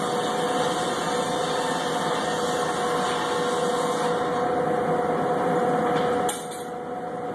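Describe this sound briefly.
A large circular headsaw in a sawmill running steadily with a constant hum, its pitch and level shifting as it is fed through a log on the carriage.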